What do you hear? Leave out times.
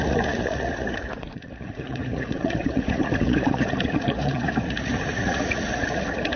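Scuba regulator breathing heard underwater.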